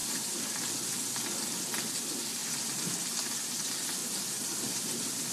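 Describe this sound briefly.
Turkey burger patties sizzling steadily in hot oil in a skillet over medium heat, with a couple of faint ticks.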